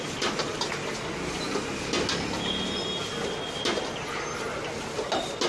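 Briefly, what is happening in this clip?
Metal ladle knocking and scraping against an iron wok as fried rice is stirred and tossed, about eight sharp clanks at irregular intervals, over a steady rush from the gas burner flame and street noise.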